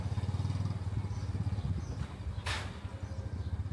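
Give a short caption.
An engine running steadily close by, a low hum with a fast even pulse.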